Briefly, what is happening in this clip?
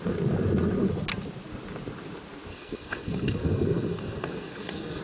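A scuba diver's breathing through a regulator heard underwater.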